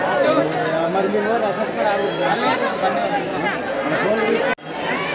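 A crowd of people talking over one another: a dense babble of many voices. It breaks off for an instant near the end, then carries on.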